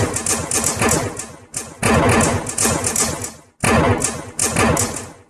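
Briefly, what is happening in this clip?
Experimental noise recording.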